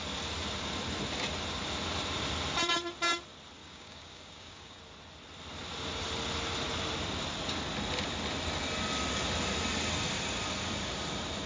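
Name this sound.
bus horn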